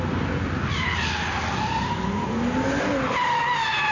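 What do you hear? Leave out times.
Car engine revving up and falling back again and again as the car drifts around a roundabout.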